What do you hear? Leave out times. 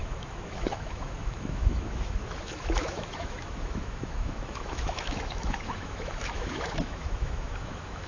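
Shallow river water sloshing and trickling around a wading angler's legs, with scattered small splashes.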